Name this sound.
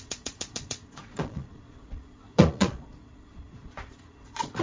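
gas stove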